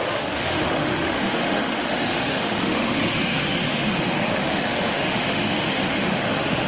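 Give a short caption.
Boeing 737-700 jet airliner taking off on its two CFM56-7B turbofan engines at takeoff thrust: loud, steady jet noise through the takeoff roll, lift-off and initial climb.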